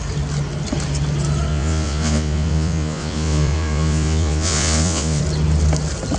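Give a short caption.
A low, steady engine hum in the background, over the handling of a cardboard box and its plastic wrapping.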